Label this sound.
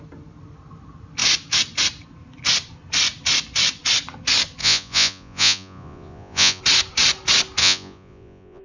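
spray paint can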